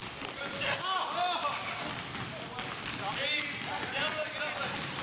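Basketball bouncing on a hardwood gym floor during play, with players' indistinct calls and short squeaking sounds echoing in the hall.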